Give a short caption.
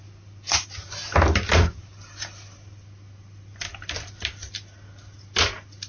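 Paper crafting on a desk: scattered taps and knocks of tools and paper pieces, with short rustles of paper being cut or handled.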